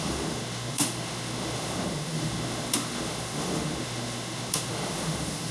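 Pin-tumbler challenge lock being picked pin by pin: about five sharp, irregularly spaced clicks as the pins are lifted and set. The lock holds serrated pins that click as they ride past their serrations.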